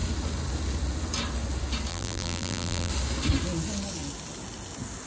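Chunks of meat sizzling on a wire-mesh grill over an open fire, with a few faint crackles. A single short thump about three seconds in.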